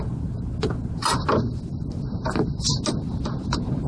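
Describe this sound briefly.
Shoe footsteps on a hard floor at an even walking pace.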